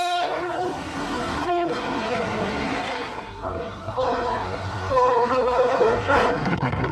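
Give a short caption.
Indian Railways locomotive air horns: a run of separate long horn blasts from different diesel and electric locomotives, each a chord of steady tones. Between them comes the rumble and clickety-clack of a passing train. Two of the horns slide down in pitch near their ends.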